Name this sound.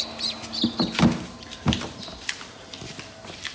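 chick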